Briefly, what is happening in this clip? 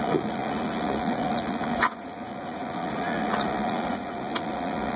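A steady hum with a faint whine, over which come a few scattered clicks and knocks of a ratchet, a long extension and a spark plug socket at work on a Subaru H6 engine's spark plugs. The hum cuts out and comes back several times.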